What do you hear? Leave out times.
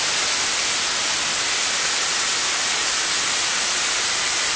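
Steady hiss of escaping steam from a YG-class metre-gauge steam locomotive under steam.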